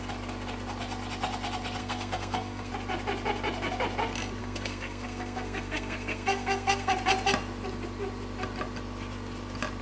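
Cotton bud scrubbing the button contact pads of a toy's circuit board, cleaning grime off them: faint, irregular scratchy rubbing in short spells over a steady low hum.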